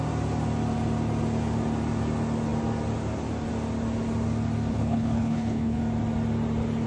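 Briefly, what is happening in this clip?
Speedboat engines running steadily at cruising speed: a constant low drone with an even hiss over it.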